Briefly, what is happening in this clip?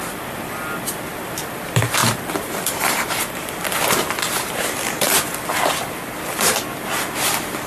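Handling noise from unpacking an inflatable kayak.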